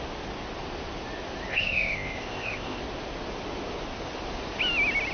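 Steady rush of flowing river water, with a songbird calling twice over it: a short falling whistle about one and a half seconds in and a quick warbled phrase near the end.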